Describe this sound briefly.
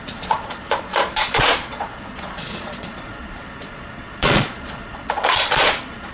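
Sharp plastic clacks and clicks from a spring-powered airsoft L85/SA80 bullpup rifle being handled and worked by hand: about ten loud snaps at uneven intervals, some in quick pairs, with quieter clicks between them.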